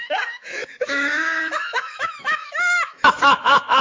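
Laughter in short repeated bursts. About three seconds in it breaks into a fast, loud run of ha-ha bursts, about six a second.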